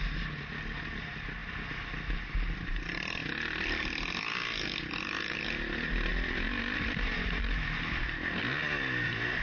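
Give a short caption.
Honda CRF450R's single-cylinder four-stroke engine ridden hard on a motocross track, its pitch rising and falling again and again as the throttle is opened and shut, with rattling from the bike over the bumpy dirt, heard from a helmet-mounted camera.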